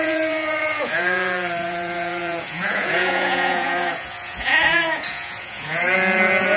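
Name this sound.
sheep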